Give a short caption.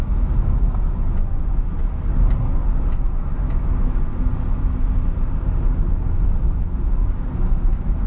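Car driving, heard from inside the cabin: a steady low rumble of engine and tyres on the road.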